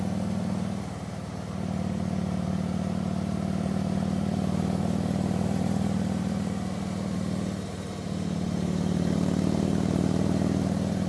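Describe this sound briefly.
Harley-Davidson touring motorcycle's V-twin engine running steadily under way, heard from the rider's seat with wind rush.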